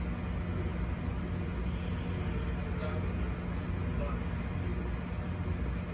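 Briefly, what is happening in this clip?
Otokar Kent C18 articulated diesel city bus heard from inside the passenger cabin.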